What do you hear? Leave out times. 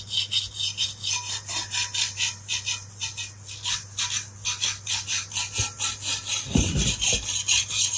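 Hand wire brush scrubbing rust and flaking paint off the metal housing of an old electric pump motor, in quick, repeated back-and-forth scraping strokes.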